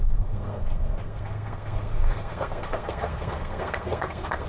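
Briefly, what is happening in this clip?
Outdoor ambience: wind rumbling on the microphone.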